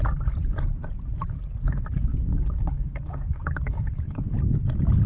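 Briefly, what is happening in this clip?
Wind buffeting the microphone in a strong, gusty rumble, with small waves lapping and slapping irregularly against a small boat's hull.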